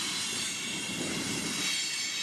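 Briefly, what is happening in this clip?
Freight train of tank cars rolling slowly past with a continuous chorus of high-pitched brake and wheel squeals over the rumble of the wheels on the rails. It sounds like every brake on the train is applied.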